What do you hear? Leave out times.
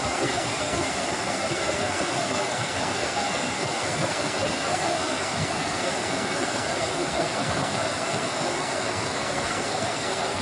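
Waterfall: falling water rushing and splashing in one steady, even wash of noise.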